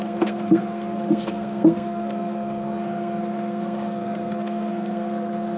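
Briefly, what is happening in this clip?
White cardstock strips being handled and folded by hand: scattered light taps and paper crinkles.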